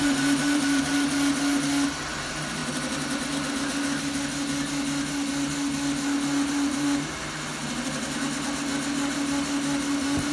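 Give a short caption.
RatRig V-Core 3 CoreXY 3D printer printing.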